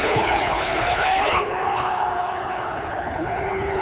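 Football stadium crowd cheering a home goal, with loud, long held shouts from many voices.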